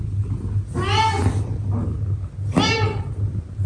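A kitten meowing twice, each meow about half a second long and rising then falling in pitch, about a second and a half apart, while wrestling with another kitten.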